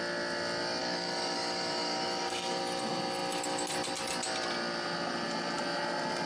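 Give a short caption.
Small electric chimney fan set on a gauge 1 live-steam locomotive, running with a steady whine to draw draught through the coal fire while steam is being raised.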